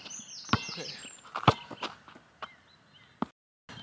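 Basketball being dribbled on asphalt, bouncing about once a second, the last bounces fainter. The sound cuts out briefly near the end.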